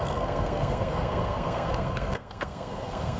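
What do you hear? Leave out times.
Wind rushing over a bicycle-mounted action camera's microphone at road-bike speed, mixed with tyre noise on wet asphalt.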